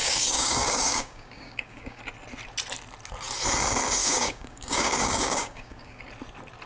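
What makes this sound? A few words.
noodle slurping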